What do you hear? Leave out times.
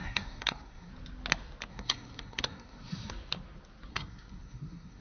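Irregular metallic clicks and clinks of hand tools on an Opel Combo's rear disc brake caliper, as the piston is turned back into its bore to make room for new pads.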